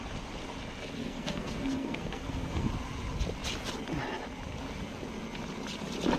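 Trek Fuel EX 9.8 full-suspension mountain bike riding down a wet, muddy trail: tyre noise with scattered rattles and knocks from the bike over rough ground, and wind rumbling on the microphone.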